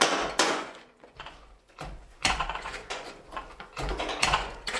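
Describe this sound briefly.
Hand-operated sheet-metal shrinker clacking again and again as its lever is pumped, its jaws gripping and shrinking the edge of a steel fender patch panel to curve it. The clacks come in quick runs.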